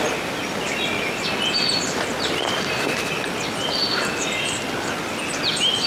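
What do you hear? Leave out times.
Small birds chirping and singing in the woods, many short high notes repeated throughout, with a few scuffs of footsteps on the trail.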